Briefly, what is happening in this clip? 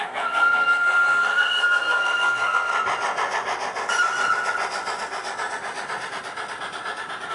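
Model freight train of tank wagons rolling along the track with a steady clatter.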